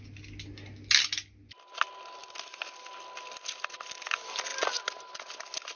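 Bubble wrap crinkling and crackling as it is pulled and unwrapped from around a cardboard box, with a short loud rip about half a second in.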